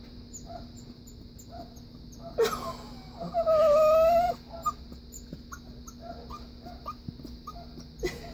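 Puppy giving one high, squeaky, dolphin-like whining cry about a second long, dipping slightly in pitch and rising at the end, just after a short sharp sound; begging for food.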